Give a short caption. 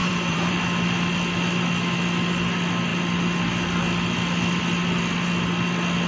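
Steady machinery hum: a low drone with fainter, higher whining tones above it, holding an even level.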